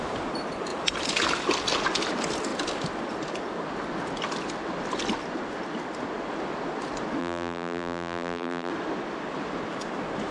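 Steady rush of a shallow river running over stones, with scattered short splashes and clicks as a rainbow trout in a landing net is handled and unhooked: a cluster about one and a half seconds in, another about four and a half seconds in, and more near the end.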